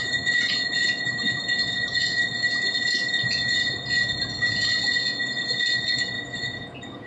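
Ice cubes clinking against a drinking glass as a straw stirs them, the glass ringing with a steady, high chime under rapid little clicks. It dies away near the end.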